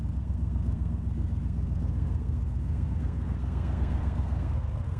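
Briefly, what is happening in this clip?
Turbocharged pickup truck's engine idling as the truck creeps backward out of a trailer: a steady, low engine sound.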